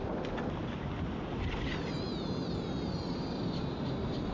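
Wind buffeting the microphone over the sound of surf washing under the pier, with a few light clicks. About one and a half seconds in, a wavering high whine comes in and lasts about two seconds.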